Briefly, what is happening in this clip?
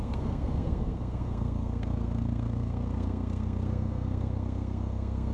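BMW R1200 GS Adventure's flat-twin boxer engine running steadily while the motorcycle is ridden along at road speed, with a faint steady whine over the low engine sound.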